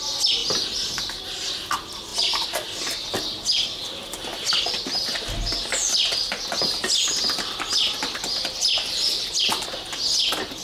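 A small bird chirping over and over, short high chirps that slide downward, about one or two a second. Faint clicks and scraping from paint being stirred in a small cup lie under them.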